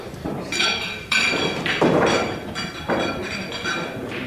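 Pool balls clacking during a shot: several sharp hits, the loudest about one and two seconds in, each with a short ringing after.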